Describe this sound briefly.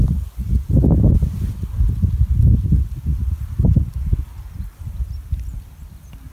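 Wind buffeting a phone microphone outdoors.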